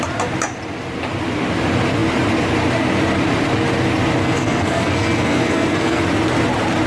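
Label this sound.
griddle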